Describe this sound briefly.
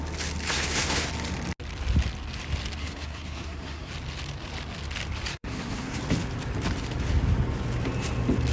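Plastic packaging and bags crinkling and rustling over a steady background hum through the first two-thirds.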